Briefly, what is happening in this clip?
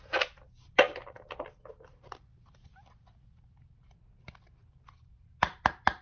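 Tarot cards handled on a tabletop.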